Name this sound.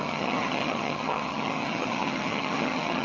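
train whistle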